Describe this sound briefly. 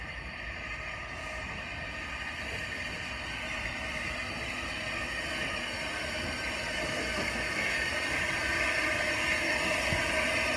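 Steam locomotive Repton, a Southern Railway Schools-class 4-4-0, moving slowly along the track with a hiss and steady high ringing tones.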